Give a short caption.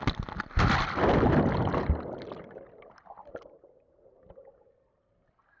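Water slide run ending in a splashdown: rushing water.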